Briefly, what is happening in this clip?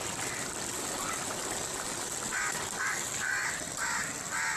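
Fish and bottle gourd curry simmering in a steel karahi, with a steady sizzling hiss.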